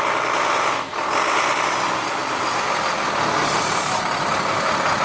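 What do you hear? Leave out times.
A large truck engine running steadily.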